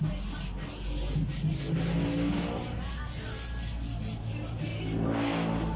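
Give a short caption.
Hands rubbing and smoothing nylon umbrella fabric flat over a wooden screen-printing pallet, a continuous brushing rub of palms on cloth.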